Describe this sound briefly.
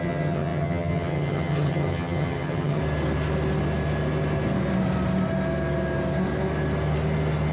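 Kubota compact tractor's diesel engine running steadily under load while it drives a rotary brush cutter, with its pitch shifting slightly now and then.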